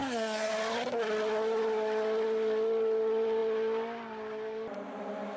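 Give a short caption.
Toyota Yaris WRC rally car's turbocharged 1.6-litre four-cylinder engine revving hard at speed on a snow stage, the engine note rising and falling as the driver changes gear and lifts off. Several passes are cut together.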